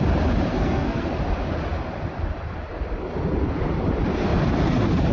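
Sea surf breaking and washing up a shingle beach, with wind buffeting the microphone. The wash fades about halfway through, then builds again toward the end.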